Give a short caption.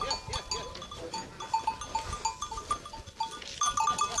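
Sheep bells clinking over and over as a flock of sheep moves about.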